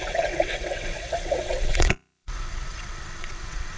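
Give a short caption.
Muffled underwater sound from a camera in a waterproof housing in shallow seawater: a low hiss with scattered faint clicks and crackles.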